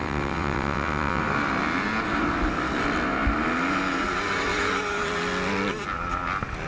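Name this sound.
dirt bike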